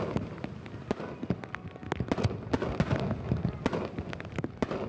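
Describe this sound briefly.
Fireworks display.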